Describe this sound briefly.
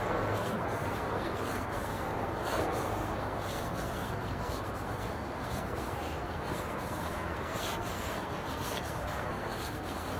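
Rubbing and scraping handling noise from a phone carried while walking, over a steady background hum, with faint irregular ticks.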